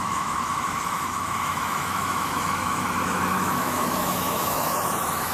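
Chorus of periodical cicadas of the 13-year Brood XIX: a loud, steady droning whir held on one pitch, with a fainter hiss above it.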